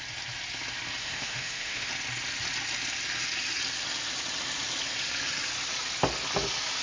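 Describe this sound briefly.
Steak sauce sizzling and bubbling hard in a hot frying pan with the steak's juices.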